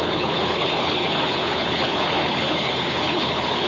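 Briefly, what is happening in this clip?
John Deere 4020 tractor engine running steadily under load, driving and pulling a rotary cutter (brush hog) as it mows.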